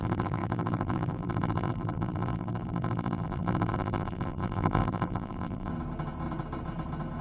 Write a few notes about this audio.
Bunch of rattling, JrF Contact Mic taped to city bus seat. Recorded to 633.